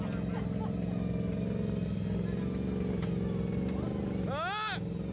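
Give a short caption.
Can-Am Outlander ATV engine revving up and down again and again while the quad is bogged in a deep mud rut.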